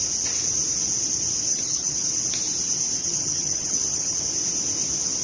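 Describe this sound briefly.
Steady, unbroken high-pitched chorus of crickets.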